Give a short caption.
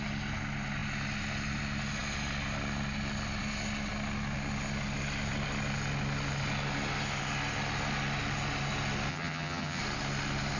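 Agusta A109 Grand helicopter taxiing closer.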